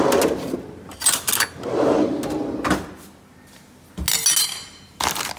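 Kitchen handling sounds: a drawer sliding open and shut, then a metal spoon clattering against stainless-steel bowls, with a sharp ringing clink about four and a half seconds in.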